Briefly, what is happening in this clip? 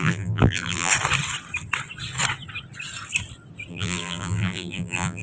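Young chicks pecking and scratching in loose dirt, with scattered scratching and rustling sounds, faint short peeps and a few sharp clicks.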